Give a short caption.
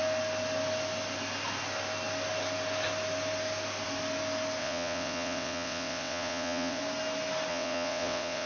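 Steady whir of a small electric motor with a constant tone and hum that runs without change.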